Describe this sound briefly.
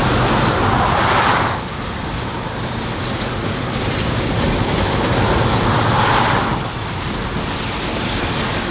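A loaded crude-oil unit train rolls past close by, its tank cars' wheels rumbling steadily on the rails behind a passing BNSF diesel locomotive's engine drone.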